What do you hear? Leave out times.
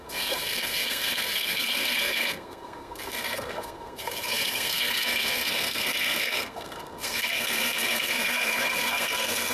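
A hand-held turning tool cutting into a large wooden vessel spinning on a lathe: a steady scraping hiss of shavings coming off the wood.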